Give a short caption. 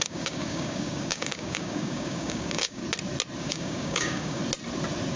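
Popcorn kernels popping in a metal pan.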